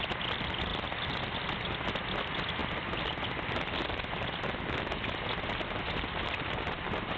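Loud, steady rush of wind over the microphone of a car driving along at road speed, with constant crackling from the buffeting and the car's engine and road noise mixed in underneath.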